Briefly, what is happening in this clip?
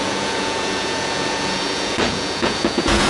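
Turboprop engines of a C-130-type transport running steadily, a muffled hum with a high whine as heard from inside the cargo hold.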